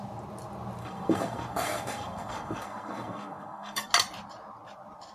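Metal fork and knife scraping and clinking against a ceramic plate as salad and fish are cut and picked up, with two sharp clinks about three and a half seconds in.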